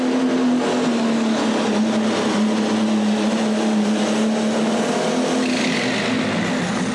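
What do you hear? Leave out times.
Light limited super stock pulling tractor's engine running at full throttle while hauling the weight-transfer sled down the track.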